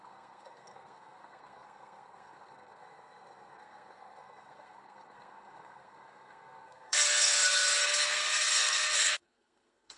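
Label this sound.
welder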